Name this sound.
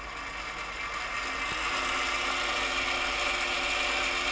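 lathe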